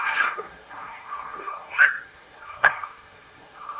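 A single quick, sharp rising chirp about halfway through, followed less than a second later by one sharp click.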